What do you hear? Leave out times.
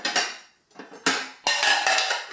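Ceramic dinner plates and bowls clattering and clinking against each other as they are lifted from stacks and set down again, in repeated short bursts with brief pauses.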